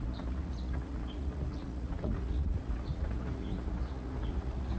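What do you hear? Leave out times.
Steady low rumble and hum of road traffic.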